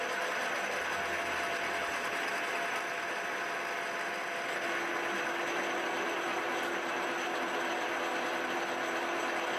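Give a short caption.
CNC mill spindle drilling an aluminium block with a twist drill, under the steady hiss of a compressed-air blow gun clearing chips from the hole.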